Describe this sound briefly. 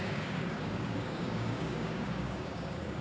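Steady low rumble and hiss of background noise, with no distinct events.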